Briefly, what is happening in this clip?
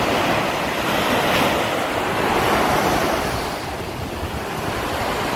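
Small sea waves breaking and washing up a sandy beach.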